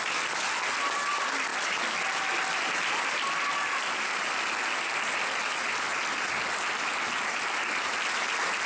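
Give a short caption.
Sustained applause from a large seated audience, steady and even throughout, as a talk ends.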